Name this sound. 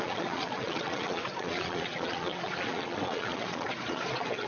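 stream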